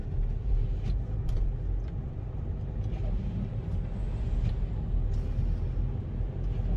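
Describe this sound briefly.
Hyundai car driving slowly on a wet road, heard from inside the cabin: a steady low rumble of engine and tyres with a hiss on top and a few sharp knocks.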